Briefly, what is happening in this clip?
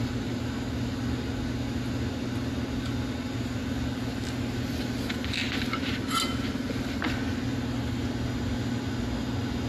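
Steady low background hum in a workshop, with a few brief light clinks of tools and parts being handled during soldering.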